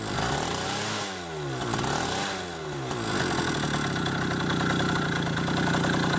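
Single-cylinder two-stroke D-8 moped engine, freshly overhauled, running. It is revved up and back down twice, then settles to a steady run.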